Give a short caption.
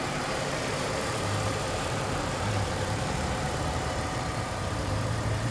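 BMW E46 320i's 2.0-litre M52 24-valve inline-six idling steadily, heard close up in the open engine bay.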